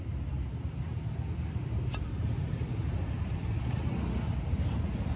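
Steady low rumble of passing road traffic, with one sharp click about one and a half seconds in.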